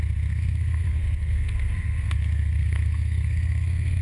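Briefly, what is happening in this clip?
Motorcycle engine running steadily while riding, a continuous low drone with small rises and dips in pitch.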